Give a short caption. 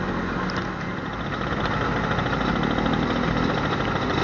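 Vintage two-stroke scooter engine running on the move, with wind and road noise.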